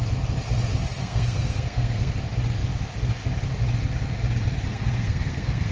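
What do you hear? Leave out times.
WDG-4G diesel-electric locomotive's GE 12-cylinder engine running with a loud, steady low rumble as it hauls a loaded coal train past at close range, working under load with the dead WAG-12 electric in tow.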